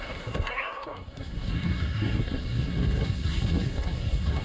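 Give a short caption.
Trek Slash 8 full-suspension mountain bike ridden down a rough, wet trail: tyre rumble and frame rattle, with wind buffeting the microphone.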